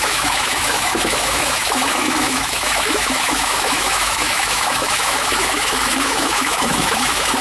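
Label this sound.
running water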